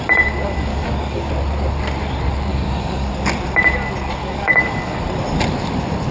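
Sharp metallic clinks: one about half a second in, then two doubled clinks a few seconds later, each leaving a brief high ringing. Underneath is a steady low hum.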